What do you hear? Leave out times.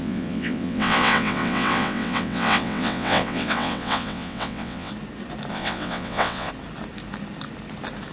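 Foil wrapper of a Kinder Surprise egg crinkling, along with small plastic toy pieces clicking on a table.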